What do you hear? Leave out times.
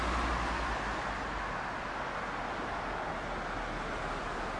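A car driving past on the street.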